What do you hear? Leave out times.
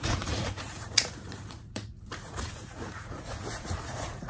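Packing tape being pulled off a cardboard shipping box, with scattered rustles and scrapes of cardboard.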